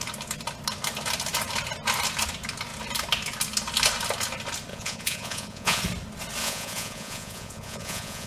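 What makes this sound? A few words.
packaging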